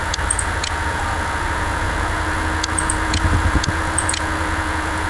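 A few faint computer mouse clicks over a steady low electrical hum, with a small cluster of clicks in the middle.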